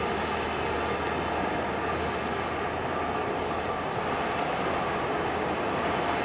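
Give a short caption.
Amphibious excavator's diesel engine running steadily under load as the long-reach boom swings and digs mud.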